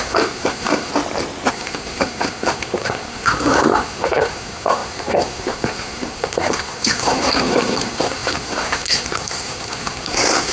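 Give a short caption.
Close-miked crunching bites and chewing of a thin, crisp-fried chicken cutlet (Lotteria Z-pie). It is a quick, irregular run of sharp crackles, with a few louder crunches scattered through.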